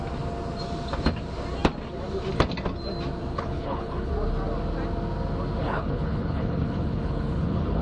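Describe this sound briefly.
Inside a LiAZ-5292.65 city bus under way: the diesel engine running and pulling.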